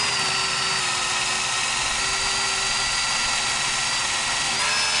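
Portable band saw running steadily as it cuts through a steel threaded rod, a steady high-pitched motor whine. Its pitch rises briefly near the end, and then it stops.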